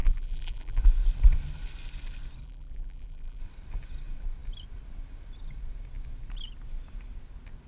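Sea water lapping and slapping against the plastic hull of a Wilderness Systems fishing kayak, with a few heavier low thumps in the first two seconds.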